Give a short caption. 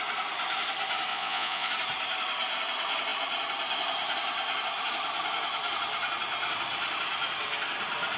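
Durango & Silverton K-36 2-8-2 steam locomotive No. 481 standing in steam on a turntable while it is turned, giving a steady loud hiss.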